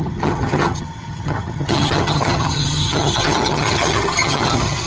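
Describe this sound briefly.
Mack LR rear-loader garbage truck with a McNeilus body: the cart tipper dumps a recycling cart with knocks and clatter.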